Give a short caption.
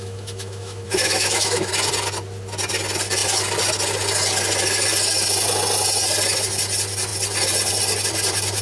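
Sharpening stone on a guided-rod jig stroked repeatedly along a kitchen knife's edge, making a scraping rasp. It comes in two long runs, with a few sharp clicks between them.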